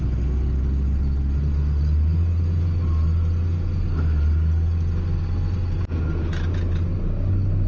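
Case IH tractor's engine running steadily at road speed, heard from inside the cab as a low drone. It drops out for an instant about two-thirds of the way through, then carries on with a few light rattles.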